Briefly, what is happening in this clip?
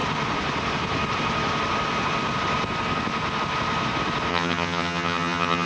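Steady drone of a tour helicopter's engine and rotors heard from inside the cabin, with a few steady hum tones over a rushing noise.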